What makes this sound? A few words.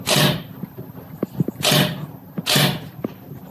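nail gun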